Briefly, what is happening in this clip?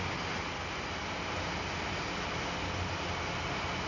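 Boat's engine running steadily and loud inside its engine room, with a constant low hum under a dense mechanical noise.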